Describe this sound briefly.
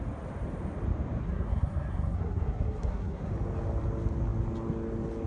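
Steady low rumble of a motor vehicle.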